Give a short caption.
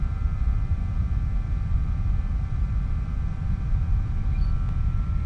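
Steady drone of an aircraft in flight: a constant low rumble with several faint, unchanging whine tones over it.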